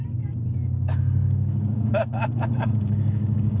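Vehicle engine heard from inside the cab, picking up as the truck pulls away and then holding a steady low drone, with a sharp click about a second in.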